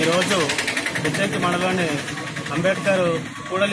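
A man speaking Telugu into microphones, over a small engine idling close by with a rapid, steady putter.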